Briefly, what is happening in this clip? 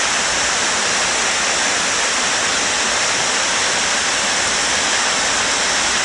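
Steady rushing hiss of Zengoro Falls, a waterfall heard from far off across a wooded gorge.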